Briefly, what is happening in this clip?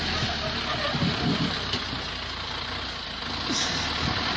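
Heavy three-axle logging truck's engine labouring through deep mud, its pitch rising and falling as it revs under the load of logs.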